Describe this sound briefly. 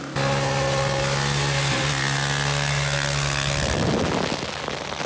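Sport quad ATV engine revving hard and running at high revs through a run of short riding clips, with sudden cuts between them.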